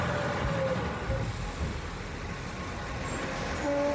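Diesel engine of an automated side-loader garbage truck running as the truck drives up and slows at the curbside bins, with a brief brake squeal about four seconds in.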